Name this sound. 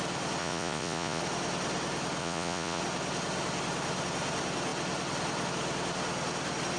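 engine room machinery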